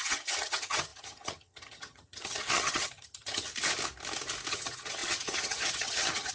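Clear plastic packaging bag crinkling and crackling as it is handled and pulled open, in a dense run of small crackles with a few short pauses.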